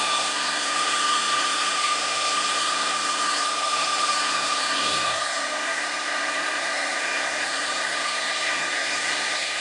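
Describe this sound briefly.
Electric air dryer running steadily, blowing air into a tent to dry it: an even rushing hiss of air with a steady motor whine over it.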